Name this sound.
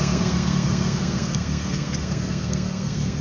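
motor vehicle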